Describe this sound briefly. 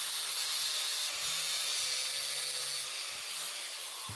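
Handheld power tool spinning a sanding and polishing disc against a steel knife handle, a steady grinding hiss from metal being abraded.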